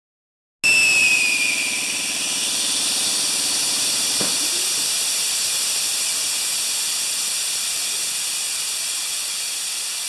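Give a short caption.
Drain valve on a wheelbarrow air compressor's pressurised tank blowing down, with a loud, steady hiss of escaping compressed air carrying out oily water that has collected in the tank.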